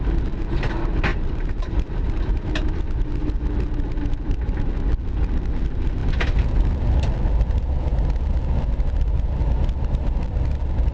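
Steady low rumble inside an Airbus A380 cockpit, the noise of the airliner's engines and its movement, with a few faint clicks scattered through it.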